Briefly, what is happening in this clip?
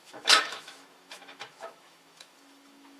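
Tarot deck being riffle-shuffled by hand.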